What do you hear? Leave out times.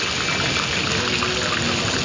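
Masala-coated fish deep-frying in hot oil: a faint, steady sizzle with fine crackles.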